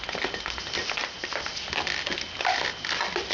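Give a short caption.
Inflated latex modelling balloon being handled and twisted, giving short irregular rubs, crinkles and squeaks of the rubber.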